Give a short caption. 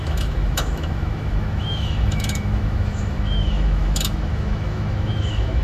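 A few sharp metallic clicks and knocks from hand work at a pickup's rear brake.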